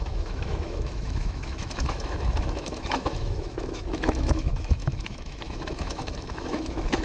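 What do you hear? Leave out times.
Orbea Alma hardtail mountain bike riding over a rocky trail: a constant low rumble of tyres and wind on the microphone, with repeated knocks and rattles from the bike over rocks.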